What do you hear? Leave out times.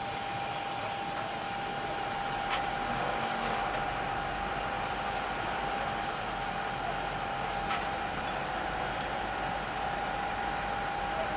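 Airport fire trucks running and spraying water on an aircraft fire: a loud, steady rushing noise with a high, steady whine held throughout.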